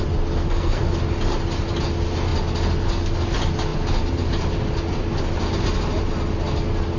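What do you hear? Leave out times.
A bus heard from inside its cabin while driving.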